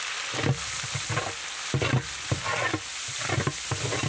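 Ginger-garlic paste sizzling as it fries in hot oil in a large pot, with a long-handled ladle stirring and scraping through it in irregular strokes.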